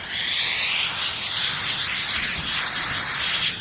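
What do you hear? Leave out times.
JetCat P20SX miniature kerosene turbine in a foam RC jet, whining as the plane flies past.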